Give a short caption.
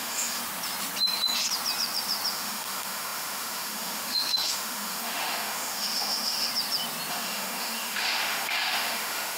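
Small songbirds calling faintly.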